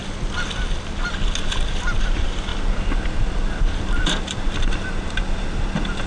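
Geese honking in short calls over a steady low hum, with one sharp knock about four seconds in.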